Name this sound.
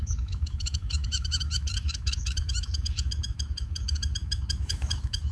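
animal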